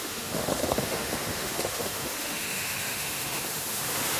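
Heavy monsoon rain pouring steadily, drumming on tarpaulin and splashing on a flooded concrete yard, with a flurry of louder patters and knocks about a second in.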